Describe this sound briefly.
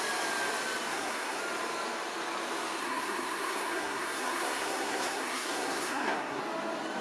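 Yeedi Mop Station Pro robot vacuum running.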